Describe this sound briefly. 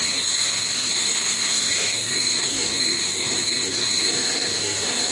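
Suzuki GSX-R1000 L6's inline-four engine at full throttle on a circuit lap, recorded from a camera on the bike's fairing.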